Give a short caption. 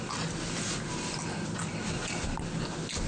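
A few soft, scattered mouth clicks and smacks from the last of the chewing, picked up close, over a steady low hum.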